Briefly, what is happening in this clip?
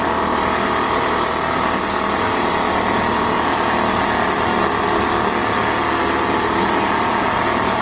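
Antique British Seagull two-stroke outboard motor running steadily.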